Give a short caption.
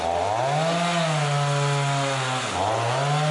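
Gasoline chainsaw cutting through a large log, its engine at full throttle with the pitch repeatedly sagging and picking back up as the chain bites into the wood.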